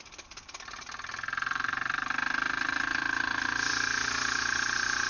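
Bing toy steam engine starting up under steam: quick exhaust beats run together into a fast, steady chuffing buzz with steam hissing, growing louder over the first two seconds and then running evenly.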